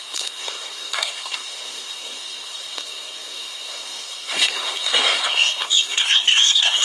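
Hooked common carp thrashing at the surface of the pond, splashing a couple of times near the start and then repeatedly from about halfway through. A bird sings over the splashing near the end.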